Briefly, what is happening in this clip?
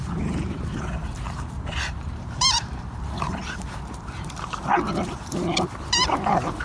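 A beagle and a whippet play-fighting: low play growls with short high yips now and then.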